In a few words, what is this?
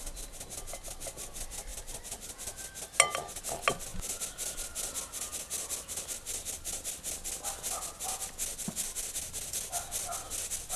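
rooster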